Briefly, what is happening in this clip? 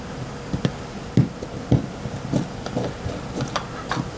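Irregular light clicks and taps of small plastic and metal parts and hand tools being handled on a workbench, as a small circuit-board module is fitted back into its plastic frame.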